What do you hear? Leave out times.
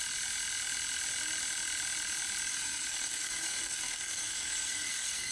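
Mini metal lathe running steadily, its motor and gear train giving a constant high whine while the tool turns the edges of spinning aluminium stock.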